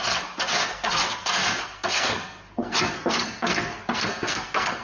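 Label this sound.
paint stripping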